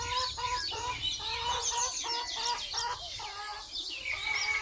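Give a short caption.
Small songbirds chirping and trilling in a busy chorus, with chickens clucking among them.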